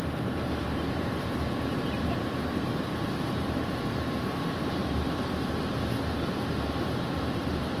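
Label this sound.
machine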